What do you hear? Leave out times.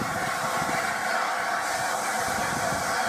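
Steady hiss of steam from LNER A4 Pacific 4498 'Sir Nigel Gresley', with no exhaust beat, mixed with gusting wind on the microphone.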